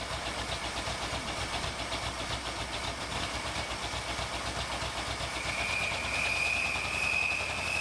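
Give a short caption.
A 1979 Ford F250's carbureted 351M V8 idling steadily while its carburetor is being tuned; the owner reports it running rich, with black smoke from the driver's side exhaust.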